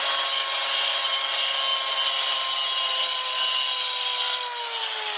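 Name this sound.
angle grinder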